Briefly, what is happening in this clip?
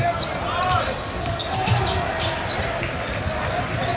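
Live basketball play in a gym: the ball dribbling on a hardwood court with a few short sneaker squeaks, under the calls and chatter of players and spectators, all echoing in a large hall.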